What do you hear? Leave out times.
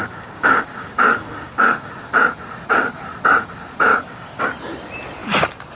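Greyhound panting hard after running.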